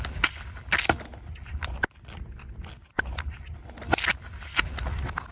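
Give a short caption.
Car tyre rolling slowly over plastic dessert cups on asphalt: a low rumble with a run of sharp cracks and pops as the plastic splits and bursts.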